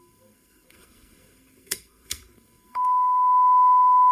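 A steady 1 kHz sine test tone from a test speaker, driven through the Grundig Satellit 6001's audio amplifier, cuts out; after two sharp clicks it comes back louder just under three seconds in. The dropout is caused by a dirty switch or poor contact in the signal path, a switch the owner says needs cleaning.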